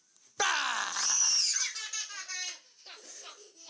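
A sudden loud yell or scream about half a second in, as small children are jumped out at to scare them, followed by a run of laughter.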